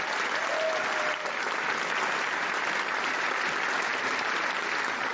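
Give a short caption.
Concert audience applauding.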